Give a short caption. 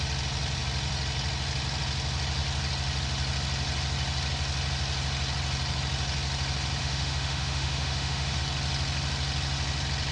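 Daimler-Benz DB 605 inverted V12 engine of a Messerschmitt Bf 109G-2, heard from the cockpit, running steadily at high power of about 2600–2800 rpm after the gear is raised.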